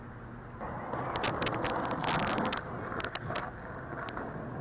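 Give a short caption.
Skateboard wheels rolling on concrete, broken by sharp clacks as the board is popped and lands on the metal flat bar and the ground.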